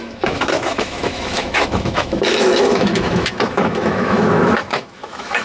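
Wheels rolling over a skate park ramp, with a run of sharp knocks and clacks as boards or wheels strike the ramp surface and coping.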